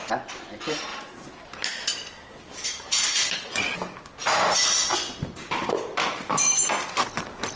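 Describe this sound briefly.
Farrier's hammer driving horseshoe nails through a steel shoe into the hoof.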